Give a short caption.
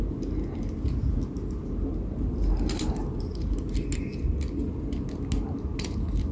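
Small plastic transforming robot toy figure, a Mechanic Studio MS-24 Wreck-Gar, clicking and ticking as its joints and parts are folded and moved by hand: faint irregular clicks.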